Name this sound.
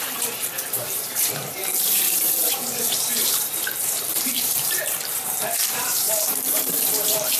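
sink sprayer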